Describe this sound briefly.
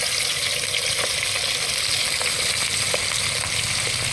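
Chicken 65 pieces coated in ground roasted rice deep-frying in hot oil, a steady sizzle full of small crackles.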